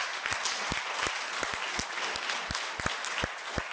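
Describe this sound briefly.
Audience applauding.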